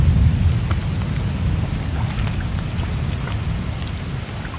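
Heavy rain falling into shallow floodwater over a lawn: a steady hiss with scattered sharp drop ticks and a low rumble underneath.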